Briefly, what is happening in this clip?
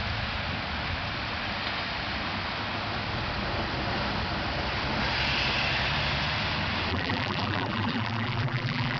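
Cars and trucks driving through deep floodwater, their tyres sending up rushing splashes and wakes with engine hum as each passes, over the constant hiss of heavy rain and running water.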